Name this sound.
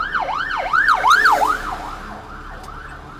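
siren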